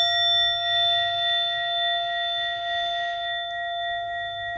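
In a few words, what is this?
chime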